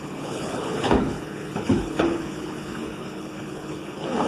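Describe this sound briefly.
Kitchen cabinet door and pull-out wire rack being shut.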